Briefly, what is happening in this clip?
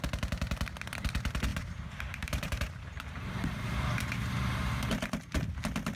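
Machine guns firing blanks in long rapid bursts with brief pauses, over the low running of tracked armoured vehicle engines.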